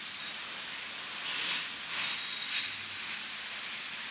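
Automatic glass bottle washing machine running with its bottle conveyor: a steady, even hiss of machinery. A few sharper, louder sounds break through between about two and three seconds in.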